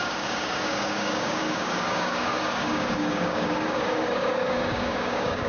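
Stone-working CNC router running: steady machine noise from the spindle and drives, with a high-pitched whine. About two and a half seconds in, a high tone glides down.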